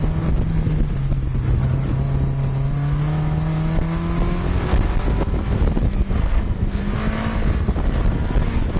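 Toyota MR2 Spyder's 1.8-litre four-cylinder engine working hard through an autocross run, its note dipping about a second in and then climbing steadily for several seconds. Heavy wind buffeting on the microphone in the open cockpit runs under it.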